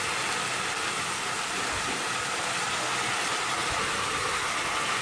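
Steady frying sizzle of fresh green beans being tipped into hot olive oil with onions.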